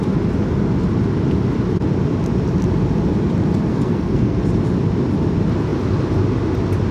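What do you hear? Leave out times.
Passenger jet cabin noise: the engines and airflow heard from inside the cabin as a steady, loud, low rush, with a few faint clicks.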